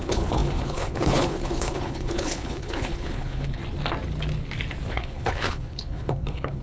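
Bicycle rolling slowly over gravel and rock, tyres crunching with many scattered clicks, knocks and rattles from the bike, the loudest knock about a second in.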